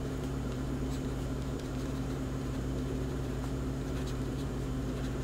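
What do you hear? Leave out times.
Steady low electrical hum over faint hiss, with a few faint light ticks of a stylus on a tablet as words are handwritten.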